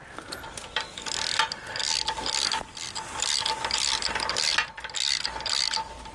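Hand ratchet wrench clicking in short repeated strokes, about two a second, as the nut on a wire rope clamp is tightened onto a steel cable.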